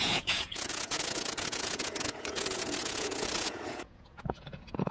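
Aerosol can spraying clear coat: a few short puffs, then a steady hiss of about three seconds that cuts off suddenly about four seconds in.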